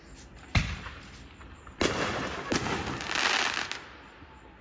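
Fireworks going off: a sharp bang about half a second in, then two louder bangs about two-thirds of a second apart, followed by a short crackling hiss.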